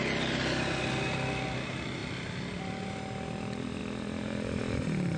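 Railway level-crossing warning signal sounding in long, even beeps of one steady pitch, about one every two seconds, over motorcycle engines and road traffic.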